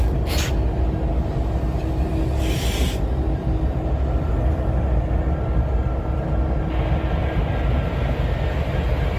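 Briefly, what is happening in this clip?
Two CN diesel freight locomotives, a GE ES44DC and an EMD SD75I, running slowly past with a steady low engine rumble.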